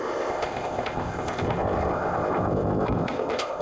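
Skateboard wheels rolling over concrete sidewalk, a steady rumble that grows louder partway through, with a few light clicks.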